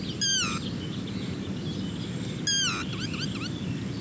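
Yellow-wattled lapwing calling: two short, falling calls about two seconds apart, with fainter chirps after the second, over steady low background noise.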